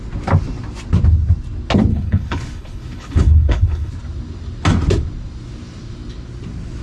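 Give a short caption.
Plantation shutters being handled and moved about by the truck bed: a string of irregular knocks and clunks.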